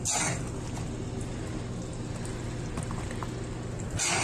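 A ladle scooping thick curry gravy in a steel karahi pan, with two short scraping, splashing sounds about four seconds apart, one near the start and one near the end, over a faint steady hum.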